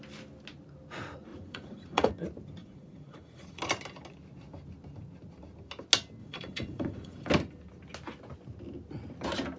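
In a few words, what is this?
pillar drill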